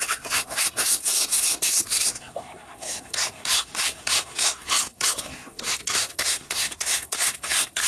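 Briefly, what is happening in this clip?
Flat steel hand file stroked back and forth along the edge of a curved steel dao (chopper) blade to sharpen it: a steady rhythm of quick rasping strokes.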